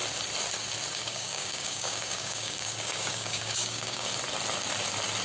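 Steady sizzling of chopped colocasia leaves, corn and peanuts frying over an oil tempering in a pressure cooker, with scattered small clicks and crackles.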